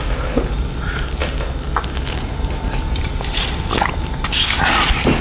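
Low steady room hum with a few faint clicks and soft handling noises of shot glasses and a beer can as two people drink shots.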